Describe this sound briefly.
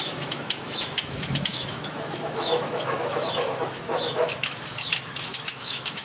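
Spoke wrench turning the nipples on a motorcycle's laced spoke wheel during truing, with small scattered metallic clicks and ticks.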